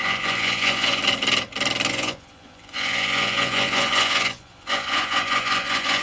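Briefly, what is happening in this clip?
Carbide woodturning tool cutting the outside of a spinning, out-of-round wood blank on a lathe, rough turning it to round.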